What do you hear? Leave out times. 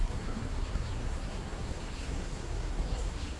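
Outdoor ambience.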